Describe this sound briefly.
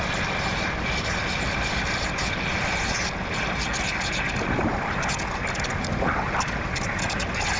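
Chrysler 3.6 Pentastar V6 idling rough with a steady misfire, the sign of an engine that the mechanic suspects overheated badly enough to let coolant into the cylinders. Over it, water hisses and bubbles from a hose nozzle into a coolant filling funnel.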